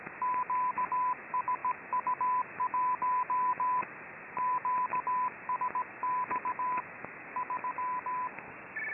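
Morse code (CW) signal on a shortwave receiver in sideband mode: a single mid-pitched beep keyed in dots and dashes over steady band hiss. Near the end the receiver is retuned, and a different data signal of two steady tones comes in.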